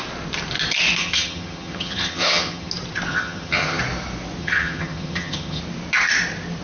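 Eggshell halves cracking, clicking and scraping as eggs are separated by hand. The sounds are short, sharp and scratchy, spread irregularly, with a little dripping and handling of a cup between them.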